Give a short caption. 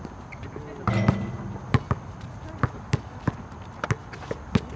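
A basketball bouncing on an outdoor asphalt court: many sharp, irregular bounces from dribbling and passing, with a few louder hits among them.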